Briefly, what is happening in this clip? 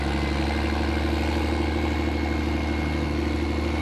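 M113 armoured personnel carrier's engine running loud and steady as the vehicle drives.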